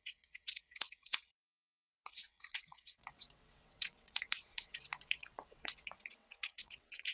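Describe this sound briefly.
Cat eating diced cucumber and tomato off a tortilla, close-miked: rapid wet, crunchy chewing and smacking clicks.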